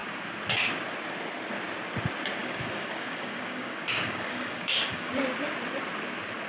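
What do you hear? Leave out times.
Short sharp slaps and thuds, about seven of them at irregular intervals, from children doing karate moves barefoot: feet stamping and slapping on a tile floor.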